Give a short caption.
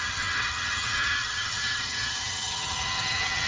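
Table saw running with a steady whine.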